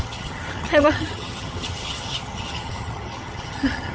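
A short spoken phrase about a second in, over a steady low outdoor rumble; no other distinct sound stands out.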